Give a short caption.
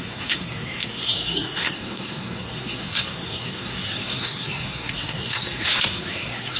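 Wet lip smacks and chewing clicks from eating fish curry by hand, a handful of sharp ones spread through.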